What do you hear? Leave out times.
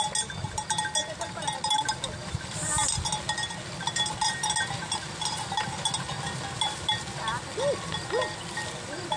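Small bells on a flock of sheep clinking irregularly and faintly, with an occasional bleat.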